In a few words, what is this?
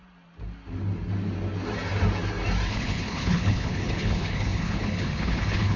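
drill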